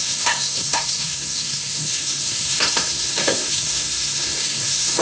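Sliced red onion and minced garlic sizzling in hot oil in a large aluminium stockpot as they are sautéed. A metal spoon stirs them, knocking against the pot several times.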